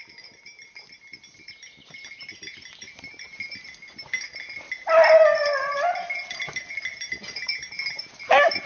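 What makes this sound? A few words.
dog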